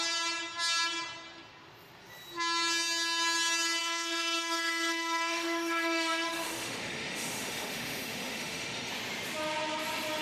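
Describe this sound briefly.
An electric locomotive horn, most likely a WAP-7's, sounds a series of blasts.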